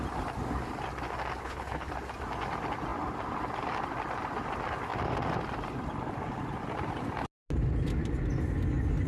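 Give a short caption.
Road and wind noise in a moving car.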